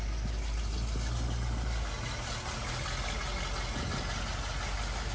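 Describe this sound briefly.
Batmobile replica car's engine running at low revs: a loud, steady, deep rumble.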